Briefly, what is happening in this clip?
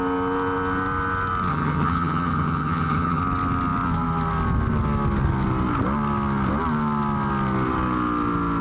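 Racing engine running hard on a race track, its pitch climbing and falling over and over with throttle and gear changes, with several sudden jumps at the shifts.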